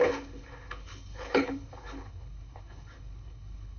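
Hard plastic parts of a reverse osmosis water filter being handled as a greased seal goes back into place: a sharp knock at the start and a louder one about one and a half seconds in, each with a brief ring, with light rubbing and small ticks between.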